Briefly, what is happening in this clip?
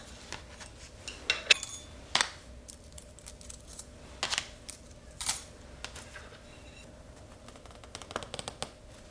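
Small round metal tin being opened and handled.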